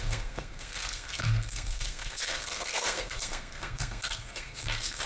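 Hockey trading cards being handled and slid against one another: faint scraping and rustling, with a few sharper flicks.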